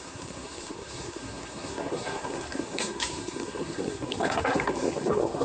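A moving bicycle rattling and clattering over a street surface, with wind rumbling on the microphone. A couple of sharp clicks come about three seconds in, and the rattling grows louder and rougher from about four seconds in.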